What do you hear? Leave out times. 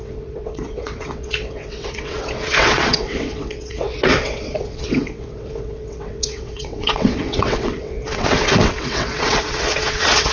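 Close-miked eating sounds: chewing and mouth smacking while eating fufu with vegetable soup by hand.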